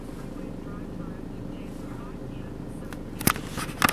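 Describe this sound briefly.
Handling noise from a handheld camera as it is swung around.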